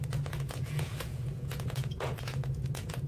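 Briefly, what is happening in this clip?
Firewood burning in an agungi, a traditional Korean wood-fired firebox.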